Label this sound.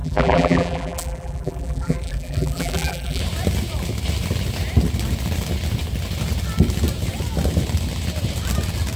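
fireworks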